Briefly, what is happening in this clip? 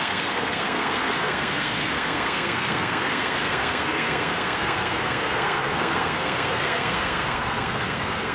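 Boeing 737-900ER's twin CFM56 jet engines at takeoff thrust during the takeoff roll.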